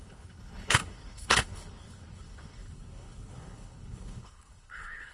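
Two sharp metallic clinks about half a second apart, about a second in, from a metal lid being fitted onto a cooking pot, then a quiet open-air background with a low steady rumble.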